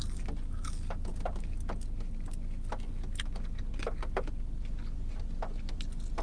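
Chewing a mouthful of French fries with fry sauce: soft, irregular mouth clicks over a steady low hum.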